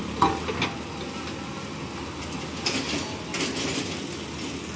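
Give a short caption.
JCB backhoe loader's diesel engine running steadily under load as the backhoe arm digs wet earth.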